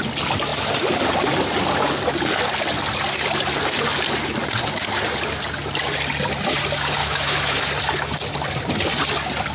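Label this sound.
water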